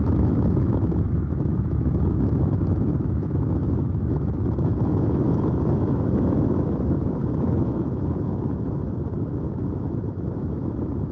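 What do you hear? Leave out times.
Road and wind noise of a moving car.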